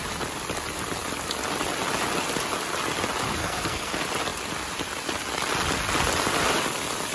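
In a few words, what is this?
rain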